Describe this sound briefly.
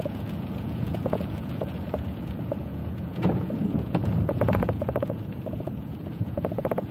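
A car driving on city streets in the rain: steady low road and tyre rumble that swells and eases with speed.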